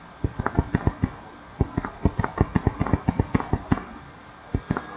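Computer keyboard typing: a quick, uneven run of key clicks for about four seconds, a short pause, then two more keystrokes near the end.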